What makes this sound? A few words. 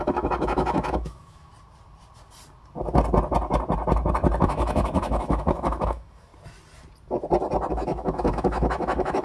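scratchcard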